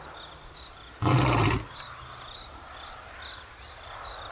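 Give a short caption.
Two male lions roaring.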